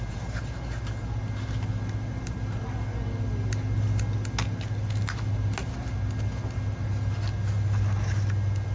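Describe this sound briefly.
Stiff cardstock being handled and moved at a craft table.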